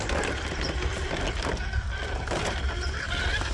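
Traxxas TRX-4 1/10-scale RC crawler's electric motor and geared drivetrain whining faintly as it crawls slowly over loose rocks, with a few clicks and knocks of stone under the tyres.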